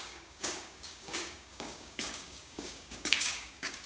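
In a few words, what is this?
footsteps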